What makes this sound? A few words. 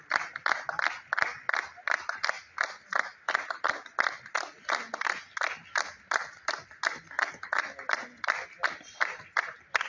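clapping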